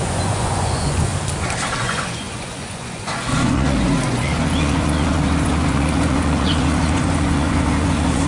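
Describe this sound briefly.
A motor running steadily with a low, even hum. It drops away briefly.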